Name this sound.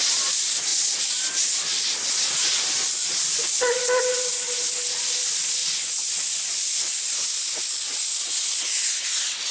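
steam locomotive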